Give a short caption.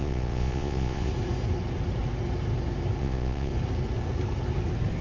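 Vehicle noise heard from inside a car.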